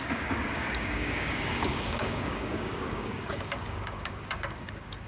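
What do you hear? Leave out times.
Spark plug wires being pulled off a 2000 Mazda Miata's coil pack and spark plugs by gloved hands. Rustling and rubbing of the wires and rubber boots.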